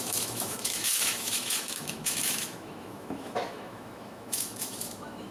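Grease-proof paper rustling and crinkling under the hands as a lined tray is shifted and dough balls are set down on it. The crinkling is dense for about three seconds, loudest around a second in, and comes back briefly about four and a half seconds in.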